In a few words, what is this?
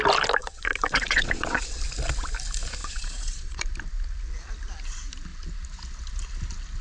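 water splashing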